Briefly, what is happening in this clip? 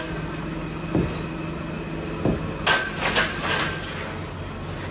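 Metal parts clanking and being knocked together at irregular intervals, some strikes ringing briefly, over a steady machine hum.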